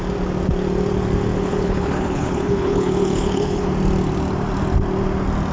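Road traffic with a steady low machine hum, and two short dull knocks, one about half a second in and a louder one about four and a half seconds in.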